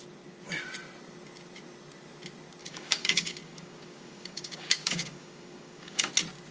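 Ratcheting PVC pipe cutter clicking in short bursts as it is squeezed through a white PVC pipe, a few clicks at a time every second or two, over a faint steady hum.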